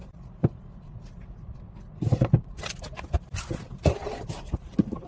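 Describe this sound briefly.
Handling noise of a phone box being unpacked: cardboard and packaging scraping and rustling, with scattered clicks and taps as the box parts and the phone are handled.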